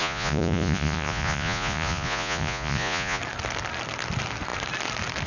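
Hard rain pattering on an umbrella, with wind gusting on the phone's microphone, strongest near the start and about half a second in. Faint honking of geese flying over comes through now and then.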